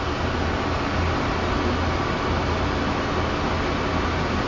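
A running fan: a steady, even whoosh with a constant low hum.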